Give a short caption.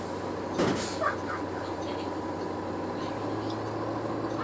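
Inside the cabin of a 2014 NovaBus LFS hybrid bus with a Cummins ISL9 diesel and Allison EP 40 hybrid drive.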